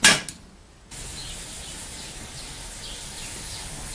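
A sharp metallic clink as the lid is set on an aluminium percolator. From about a second in comes a steady soft hiss of a large open flame burning under the pot.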